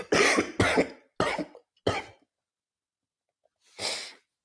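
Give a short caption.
A man coughing into his arm.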